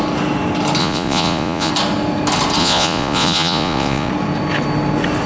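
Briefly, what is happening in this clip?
Irregular light clicks and knocks of small metal pipe fittings and a clamp being handled and fitted by hand at a tank outlet.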